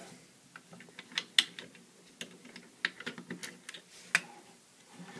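Irregular small clicks and taps of hard Lego plastic as flick-fire discs are pushed back into a Lego vehicle's launcher. Two louder snaps come about one and a half seconds in and again about four seconds in.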